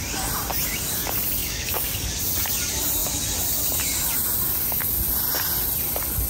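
High-heeled shoes clicking on stone paving and stone steps while walking uphill, a sharp click about twice a second, over a steady low rumble.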